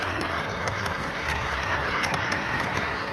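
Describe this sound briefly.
Train rolling along its track.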